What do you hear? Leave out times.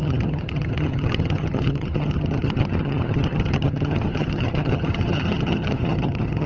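Briggs & Stratton LO206 single-cylinder four-stroke kart engine running at race pace, heard on board, its note shifting up and down with the throttle through the corners. Wind noise on the microphone runs underneath.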